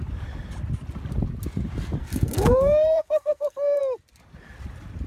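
Wind buffeting the microphone over boat and water noise. About three seconds in, a loud tone rises and then holds for about a second and a half, wavering near its end, before it cuts off abruptly.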